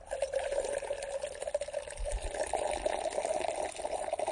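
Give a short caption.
A man urinating into a drinking glass, the stream splashing and trickling as the glass fills and foams. It comes in two spells.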